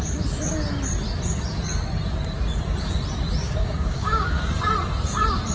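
A crow cawing three times, about half a second apart, in short harsh calls. Before them comes a quick series of high thin chirps from a small bird, over a steady low background rumble.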